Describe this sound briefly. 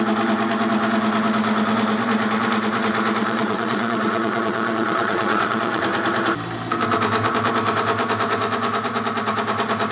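Wabeco F1200 milling machine running with a disc-shaped slot cutter cutting a groove into a metal block: a steady machine whine with a fine, rapid chatter from the cutter teeth.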